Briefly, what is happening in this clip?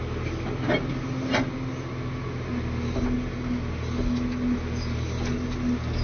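JCB backhoe loader's diesel engine running steadily while it works, with sharp knocks and clanks now and then.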